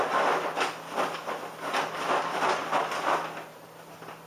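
Paper bag of chocolate-coated Chex cereal and powdered sugar being shaken hard, the cereal rattling and the paper rustling about three shakes a second, stopping about three and a half seconds in.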